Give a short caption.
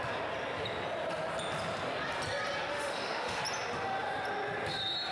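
Gym noise during a volleyball rally: many overlapping voices of players and onlookers echoing in the hall, with sharp knocks of the ball being hit.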